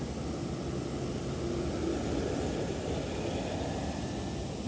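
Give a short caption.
The four GEnx turbofans of a UPS Boeing 747-8F freighter at taxi power as it rolls past: a steady jet whine and rumble.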